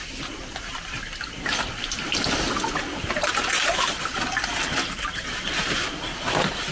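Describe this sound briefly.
Shallow swamp water splashing and trickling as a paddle is worked through it, in short uneven strokes.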